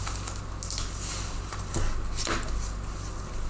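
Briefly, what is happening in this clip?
Trading cards being handled and laid down on a playmat.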